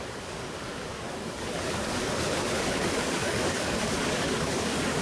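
Small stream running over riffles into a pool: a steady rush of water that grows louder about one and a half seconds in.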